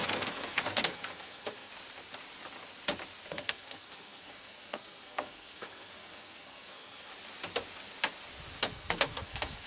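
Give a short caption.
Rain falling.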